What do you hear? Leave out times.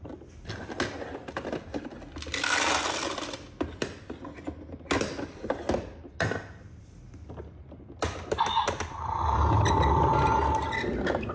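Battery-powered toy garbage truck with small plastic bins: clicks and knocks of plastic being handled.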